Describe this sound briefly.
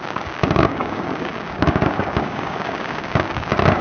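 Daytime fireworks display.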